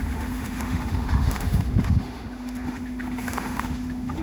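Water splashing and dripping as a cast net is hauled through shallow water toward the bank. Wind rumbles on the microphone throughout, with a louder low thump about two seconds in and a steady low hum underneath.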